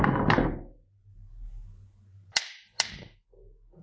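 Ice cubes dropping into an empty drinking glass, clattering against the glass in a quick burst of several hits in the first second. A little past the middle come two sharp, ringing glass clinks about half a second apart.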